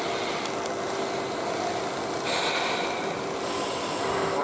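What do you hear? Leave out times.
Standing Tobu 10000 series electric train idling.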